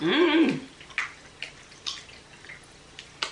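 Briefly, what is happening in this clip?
Plastic food packaging being handled: small clicks and taps of a lidded sauce cup and the nacho tray.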